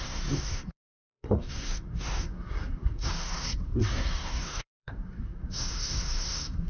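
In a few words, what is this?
spray paint can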